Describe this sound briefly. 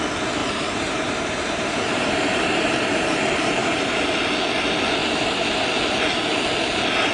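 Jeweller's soldering torch flame running with a steady hiss while it heats a small silver piece to flow solder.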